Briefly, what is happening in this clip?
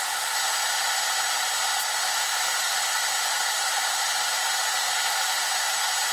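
Metal lathe running through a turning cut on a metal rod, its motor-generator drive giving a steady whine and hiss with several fixed high tones.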